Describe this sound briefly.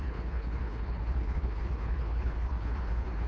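GE ES44 diesel locomotive's twelve-cylinder GEVO engine running with a deep, steady rumble while it slowly shunts a cut of double-stack cars.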